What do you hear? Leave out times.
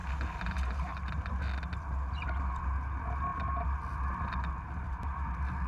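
Wind buffeting the microphone of a camera mounted on a Moth Mach 2 foiling dinghy, over water rushing past as the boat sails fast, with a faint steady whine and scattered spray ticks.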